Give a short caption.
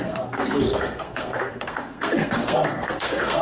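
Table tennis multiball drill: celluloid-type plastic balls clicking sharply off the table and rubber-faced paddles in quick, irregular succession as backspin balls are fed and driven back.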